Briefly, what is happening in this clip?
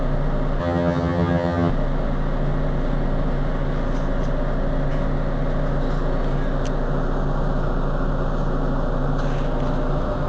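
Mercedes-Benz Citaro G C2 articulated bus idling steadily while standing still, its rear-mounted engine running at an even, unchanging pitch.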